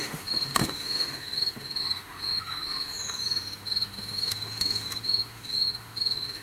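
Crickets chirping steadily, a high chirp repeating a few times a second, with one sharp click about half a second in.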